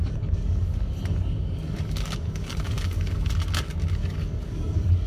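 Steady low rumble of road and engine noise inside the cabin of a moving car, with a few faint clicks near the middle.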